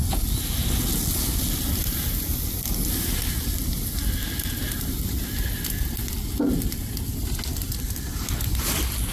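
Brushwood fire burning and crackling as fuel is poured onto it from a can, with a steady low rush of flame and scattered pops. One short, sharp sound, falling in pitch, stands out about two-thirds of the way in.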